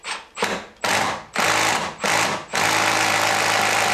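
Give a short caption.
Cordless drill boring up through the wooden top plate of a door frame to make a hole for wiring into the attic.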